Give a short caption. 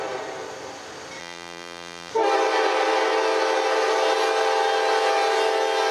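CSX freight locomotive's air horn sounding for a grade crossing in blasts.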